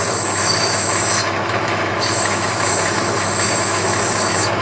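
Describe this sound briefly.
Lapidary diamond grinding wheel motor running steadily, with a rough opal pressed against the wet wheel in four spells.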